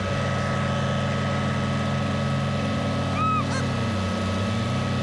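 Heavy diesel paving equipment running steadily. The engine note shifts slightly about half a second in and again near the end, and a brief high chirp comes a little before three and a half seconds in.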